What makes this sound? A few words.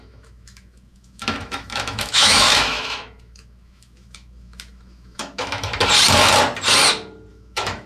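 power driver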